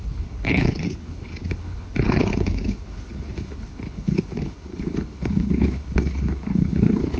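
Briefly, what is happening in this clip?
Tabby cat purring while being scratched under the chin.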